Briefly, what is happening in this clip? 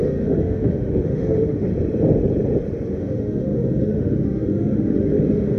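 A motorbike's steady low rumble, engine and road noise, as heard from a camera mounted on the bike while it rides slowly along a street.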